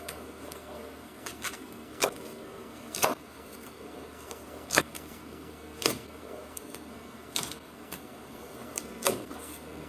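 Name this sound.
cleaver chopping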